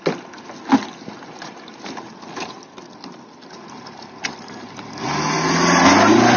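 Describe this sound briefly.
Outboard motor of a Ranger Banshee Extreme boat coming up to speed: after a few knocks and clicks.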